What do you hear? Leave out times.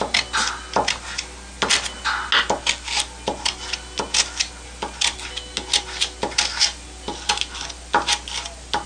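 Metal palette knife pressing, scraping and lifting thick wet gesso on drawing paper.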